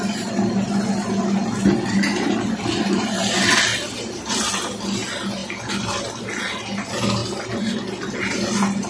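Wooden spatula stirring watery mutton liver gravy in a cast-iron kadai, the liquid swishing around the meat pieces. The gravy has just been thinned with the liver's boiling water.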